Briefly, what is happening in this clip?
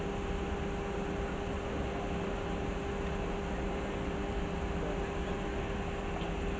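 Steady mechanical hum with a constant faint whine from a standing passenger train, like its ventilation and air-conditioning units running.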